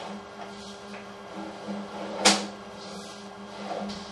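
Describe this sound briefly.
Sewer inspection camera being retrieved, its push cable pulled back out of the pipe: irregular clicks and knocks, a few louder sharp ones, over a steady low hum.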